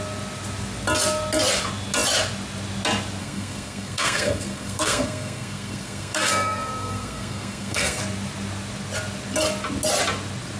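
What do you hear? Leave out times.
A metal ladle scrapes and knocks against a non-stick wok while long beans are stir-fried in a little sauce, over a steady sizzle.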